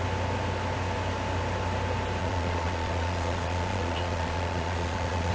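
Steady hum and hiss of a running fan, with a thin constant whine above it.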